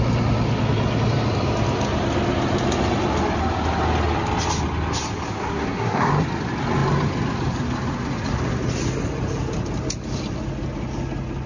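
Heavy truck engine running steadily as the truck drives, with a brief louder burst of noise about five and a half seconds in.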